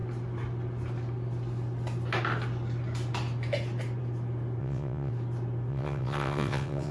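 Room tone: a steady low hum with a few faint knocks, about three in all.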